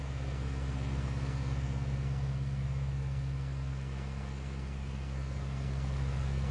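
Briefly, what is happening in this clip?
Beechcraft 18's twin radial engines droning steadily in flight, heard from inside the cockpit.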